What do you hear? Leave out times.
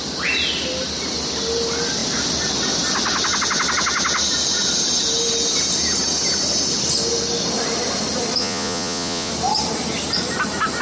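Birds chirping and calling in quick series of repeated notes over a steady high hiss of insects.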